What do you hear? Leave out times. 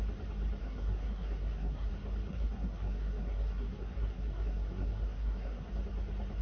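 Miele W1 front-loading washing machine running, with a steady motor hum over a heavy low rumble.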